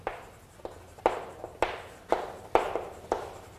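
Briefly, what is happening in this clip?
Chalk writing on a blackboard.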